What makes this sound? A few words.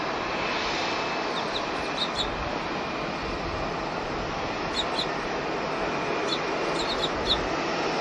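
aircraft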